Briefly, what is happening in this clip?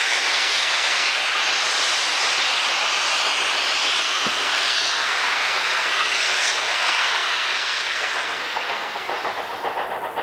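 Narrow-gauge steam locomotive 488, a K-36 Mikado, working past close by: rhythmic exhaust chuffs over a heavy, steady steam hiss and the rumble of its wheels on the rails.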